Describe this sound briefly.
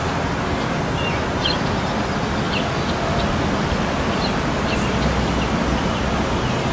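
Small songbirds chirping and calling in short, scattered notes.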